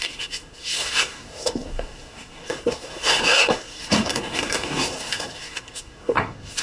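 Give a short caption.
Handling sounds of a Metabo WEV 11-125 Quick angle grinder, switched off, as a diamond cutting disc and its guard are fitted: gloved hands rubbing, and short scrapes and clicks of plastic and metal parts.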